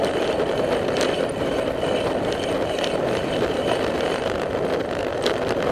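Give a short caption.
Bicycle ridden on an asphalt path: a steady rumble of tyres and wind.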